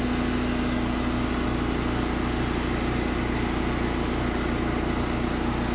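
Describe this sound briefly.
Little Wonder walk-behind push leaf blower's small petrol engine running steadily, mixed with two petrol backpack leaf blowers running at the same time, all blowing leaves.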